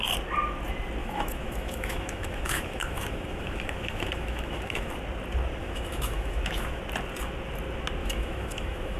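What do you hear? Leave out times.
Close-up crunching and chewing of chicharon (crisp fried pork cracklings), with irregular crisp crunches scattered throughout over a steady low hum.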